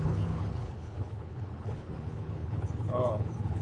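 Auto-rickshaw engine running with a steady low drone, heard from the passenger seat of the open cabin amid street traffic. A brief voice cuts in just past three seconds.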